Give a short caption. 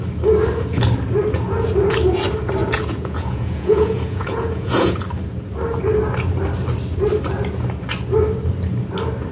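Close-up eating sounds: chewing and other mouth noises, many sharp clicks of a fork and knife tapping and scraping on a metal tray, and short pitched mouth sounds.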